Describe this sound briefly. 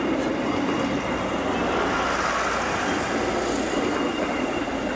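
DB Class 628 diesel railcars passing close by and moving away.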